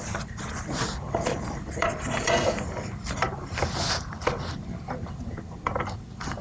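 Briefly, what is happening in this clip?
Scattered light clicks and knocks of the steel parts of a Hardinge cross slide being handled and set together on a bench.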